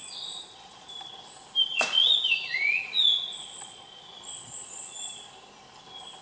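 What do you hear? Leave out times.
Japanese grosbeak singing.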